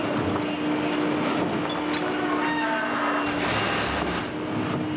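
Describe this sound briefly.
Pak-Mor rear-loader garbage truck running steadily with a held hum while carts are tipped into the hopper.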